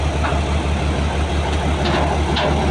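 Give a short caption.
Motor grader's diesel engine idling with a steady, even pulse.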